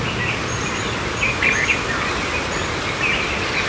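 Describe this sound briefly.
Outdoor ambience: a steady hiss with many short, scattered bird chirps and calls.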